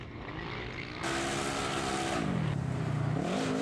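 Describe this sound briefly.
Side-by-side UTV engine heard from on board while racing, revving up and easing off again and again with the throttle over a constant rush of noise.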